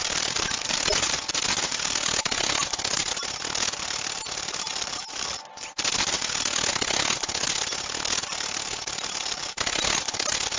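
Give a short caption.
Wire balloon whisk beating butter and buttermilk in a stainless steel bowl: rapid scraping strokes of the wires against the metal.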